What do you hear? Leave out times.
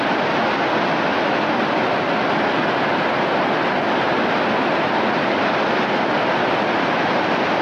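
The Dan stream, a headwater of the Jordan River, rushing over rocks in white water.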